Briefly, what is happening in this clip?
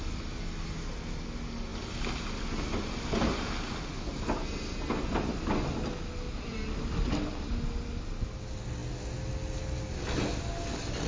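Volvo tracked excavator working on a brick building, its diesel engine and hydraulics running steadily while bricks and rubble crash down from its bucket.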